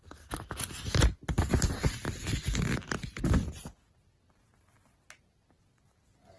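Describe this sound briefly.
Clear plastic LEGO parts bags crinkling and rustling as they are handled and shuffled about, in several bursts.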